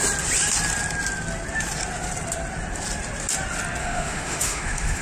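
Small wood fire crackling with scattered sharp pops, the loudest about three and a half seconds in.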